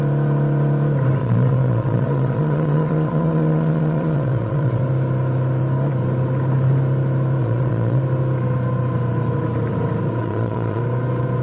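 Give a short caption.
Adventure motorcycle engine running steadily as the bike rides along a dirt road, its pitch shifting up and down a few times with the throttle.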